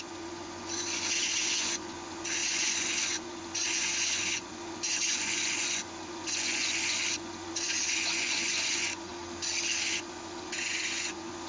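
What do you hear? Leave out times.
Flat file stroked against a metal backplate spinning in a lathe chuck.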